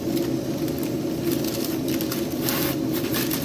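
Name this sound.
paper bag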